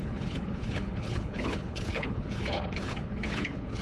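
Nut being turned by hand along the threaded rod of a Roadmaster Active Suspension helper spring to extend it. It makes a steady series of short metallic clicks and scrapes, about two or three a second.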